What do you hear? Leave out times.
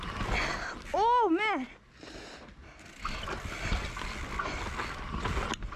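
2019 YT Capra mountain bike riding down a steep dirt and root trail, heard from its handlebar camera: steady tyre and rattling noise. A few short pitched sounds that fall in pitch break through.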